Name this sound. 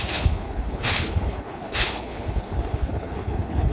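hairspray can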